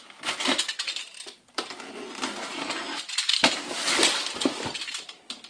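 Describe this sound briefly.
Utility knife slicing through packing tape along the seam of a cardboard box: irregular scraping and slitting strokes, with cardboard flaps rubbing and a few sharp clicks and knocks.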